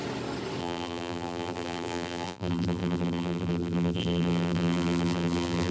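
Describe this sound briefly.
Steady road traffic running close by, with the engines of passing cars swelling and easing.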